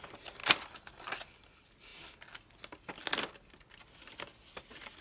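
Paper banknotes rustling and crinkling as a stack of bills is handled and flipped through over a plastic cash binder. The rustles are irregular, with the loudest ones just under a second in and a little past three seconds.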